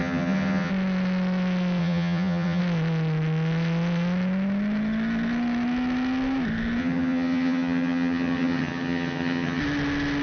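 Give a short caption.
Sport motorcycle engine heard onboard at speed on a race track.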